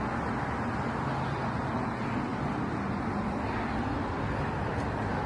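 Steady background rumble and hiss, even throughout with a low hum underneath.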